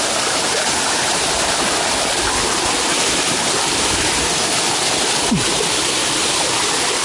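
Steady rush of a waterfall and the stream below it running over boulders. A single short thump, the loudest moment, comes a little past halfway.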